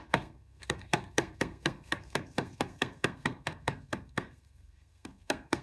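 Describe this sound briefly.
Hand carving chisel cutting details into a cast relief plaque.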